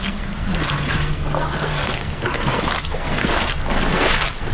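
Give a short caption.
Floodwater flowing and splashing, with irregular splashes over a steady low rumble.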